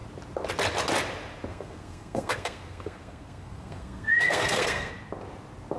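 Hundreds of small magnet-driven pixels on the 4D-Pixel wall clattering in four quick bursts of rapid clicks as they react to sound. About halfway through, a short whistle rises and then holds.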